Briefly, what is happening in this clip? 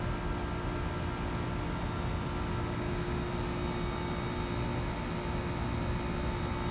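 2013 Trane XB13 4-ton heat pump's outdoor unit running steadily in its defrost cycle: a constant compressor hum with a few steady whining tones over it.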